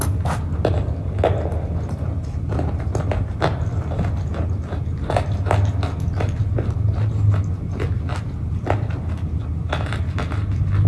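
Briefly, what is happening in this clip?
Close-up eating sounds as a thick, creamy food is taken from a spoon and chewed, with sharp crunches and clicks scattered irregularly.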